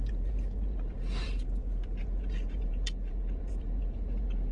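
Steady low rumble of a car idling, heard inside the cabin, with a brief rustle about one and a half seconds in and a few small clicks from people eating.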